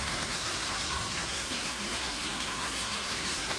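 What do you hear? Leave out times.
Steady rushing, hissing noise.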